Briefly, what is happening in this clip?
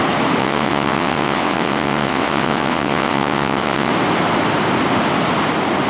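Bow River whitewater rapids: a steady, loud rush of fast-flowing water pouring over rocks, unchanging throughout.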